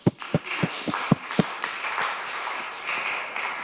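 Audience applauding: a few separate claps at first, quickly filling out into steady applause.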